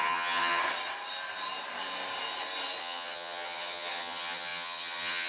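Handheld circular saw cutting through a panel of solid-core insulated vinyl siding: a steady, unbroken run of blade and motor noise with a high whine.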